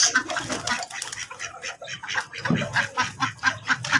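Domestic chickens clucking with ducks quacking among them, a quick run of short calls that gets busier in the second half.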